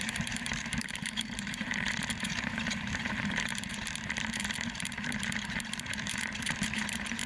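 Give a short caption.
Mountain bike riding over a rocky dirt trail: steady tyre noise on gravel with many small rattles and clicks from the bike, picked up by a GoPro camera worn by the rider.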